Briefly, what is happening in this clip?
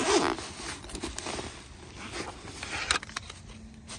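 A zipper pulled in several rasping strokes with rustling.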